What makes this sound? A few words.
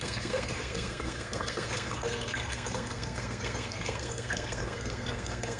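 water pouring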